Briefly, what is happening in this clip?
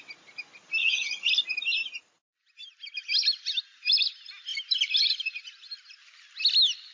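Lesser whistling ducks calling: a dense run of high, whistled chirps from several birds, overlapping and repeated.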